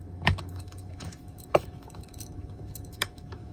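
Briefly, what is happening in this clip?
Scattered light taps and clicks of a glue bottle, paper pieces and a small tool being handled on a craft desk.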